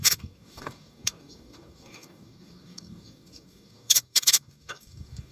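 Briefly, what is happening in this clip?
A couple of sharp clicks from handling a motorcycle throttle body.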